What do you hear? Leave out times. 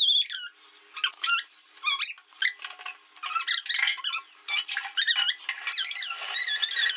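Wet kitten mewing over and over in short, high, squeaky cries while being lathered with soap.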